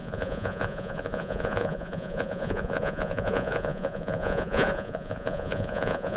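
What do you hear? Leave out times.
Small boat's outboard motor running steadily at speed, with the hull knocking and splashing through the chop many times over.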